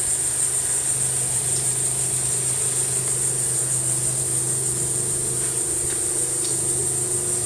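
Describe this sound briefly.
Insects buzzing in a steady high-pitched chorus over a low, steady engine hum.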